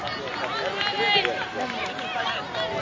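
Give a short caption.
Overlapping shouts and calls of youth soccer players and sideline spectators across an outdoor field, several voices at once and none close by.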